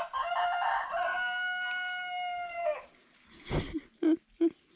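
A rooster crowing: one long, steady crow of about three seconds that tails off at the end. About a second later come three short, loud bumps close to the microphone.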